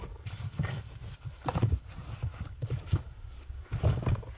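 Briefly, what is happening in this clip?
Shoes being picked up and set down on a closet shelf: a run of irregular knocks, thuds and rustles, with handling of the camera.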